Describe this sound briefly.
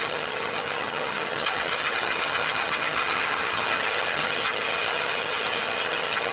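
Train running noise from the driver's cab, sped up eightfold into a dense, high whirr like a drill or vacuum cleaner.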